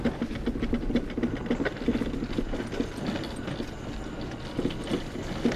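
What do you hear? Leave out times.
Challenger X scooter rolling along a concrete trail, its body and mount rattling and clattering with many irregular knocks from bumps in the path.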